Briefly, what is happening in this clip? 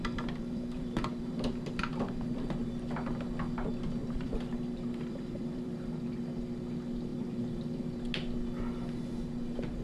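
Scattered clicks and light knocks from plugging in and handling a pump's power cord, plug and controller.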